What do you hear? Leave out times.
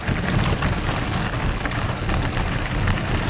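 Wind rushing over the microphone of a camera on a moving mountain bike, mixed with the rumble of the tyres on the trail.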